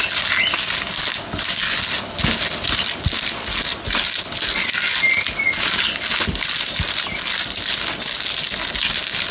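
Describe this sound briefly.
Wet papier-mâché pulp of newspaper, sawdust, wall filler and PVA glue being stirred and pressed in a bowl with a spatula and plastic-gloved hands: faint, irregular rustling and scraping strokes.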